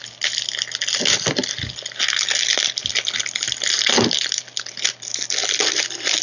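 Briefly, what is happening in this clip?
Clear plastic shrink wrap crinkling and tearing as it is slit with a knife and pulled off a box by hand, an irregular crackle with a few sharper cracks.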